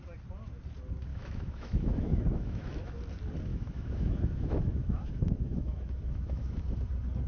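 Wind buffeting the camera microphone, a low rumble that gets heavier about one and a half seconds in.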